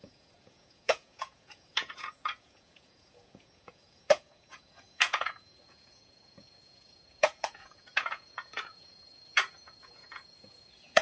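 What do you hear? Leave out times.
Heavy chopping knife striking and splitting bamboo tube sections.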